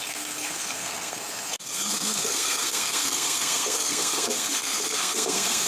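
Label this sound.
frying onion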